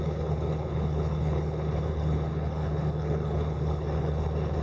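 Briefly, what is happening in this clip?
Light airplane's engine and propeller droning steadily, heard from inside the cabin with a rush of air noise.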